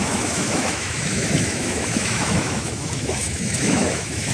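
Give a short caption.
Small sea waves washing steadily onto a shingle beach, with wind on the microphone.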